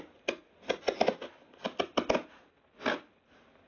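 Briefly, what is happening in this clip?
Scissor blades scraping and cutting along the packing tape of a cardboard shipping box, in irregular runs of quick, sharp scratchy clicks.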